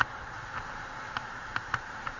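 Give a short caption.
Mountain bike riding fast over a dirt forest trail, heard through an action camera: steady tyre and wind rumble with frequent clicks and rattles as the bike goes over bumps.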